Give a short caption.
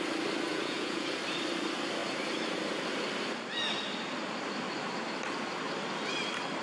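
Outdoor ambience.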